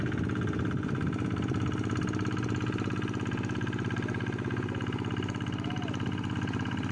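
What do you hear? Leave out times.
Two-wheel hand tractor's single-cylinder diesel engine running steadily while the machine works its cage wheels through flooded paddy mud.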